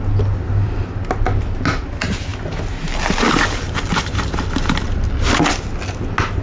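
Seasoning being shaken from a packet and a jar into a plastic bowl of raw eggs: clicks and taps of the containers being handled, two short shaking rustles, and a low thump near the end.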